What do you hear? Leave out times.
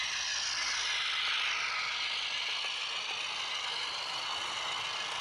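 An OO gauge model train running past close by: a steady running noise.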